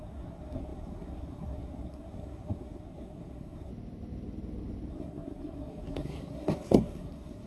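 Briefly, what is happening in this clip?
Steady low rumble of a car's engine and tyres heard from inside the cabin while driving slowly in traffic.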